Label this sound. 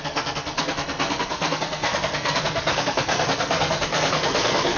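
train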